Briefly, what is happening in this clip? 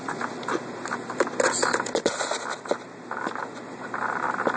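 Handling noise: scattered rustles and small clicks.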